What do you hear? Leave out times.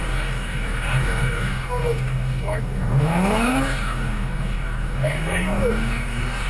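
A drift car's engine revving up and falling back several times as it is driven across a wet lot.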